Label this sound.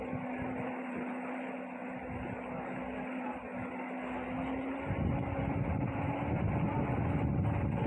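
outboard motor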